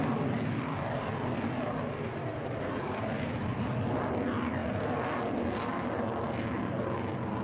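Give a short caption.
Jet noise from a Eurofighter Typhoon's twin EJ200 turbofan engines as it flies a display pass overhead.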